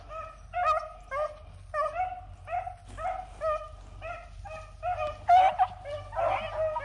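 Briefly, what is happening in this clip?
A pack of beagles baying in chorus, many overlapping calls one after another, as they run a cottontail rabbit's fresh scent trail into a thicket.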